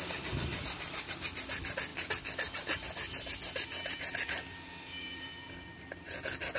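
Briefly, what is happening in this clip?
Hacksaw blade sawing through a short piece of CPVC pipe in quick, even back-and-forth strokes.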